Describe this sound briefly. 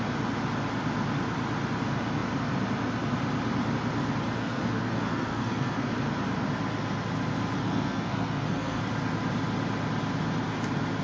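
Heavy-haul truck and trailer rolling slowly with a steady, even low engine noise and road rumble, unchanging throughout.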